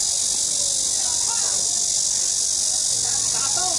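A steady, high-pitched drone of summer insects, typical of a crickets or cicadas chorus, the loudest thing throughout, with faint chatter of people passing underneath.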